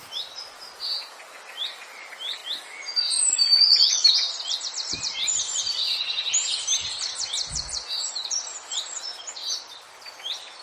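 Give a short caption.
Songbirds chirping and trilling, many short calls overlapping.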